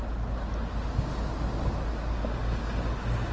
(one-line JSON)
{"title": "from/behind window, Novigrad, Croatia - winter morning", "date": "2012-12-28 10:07:00", "description": "winter sound scape, waves, seagulls, fishing boats, masts", "latitude": "45.32", "longitude": "13.56", "timezone": "Europe/Zagreb"}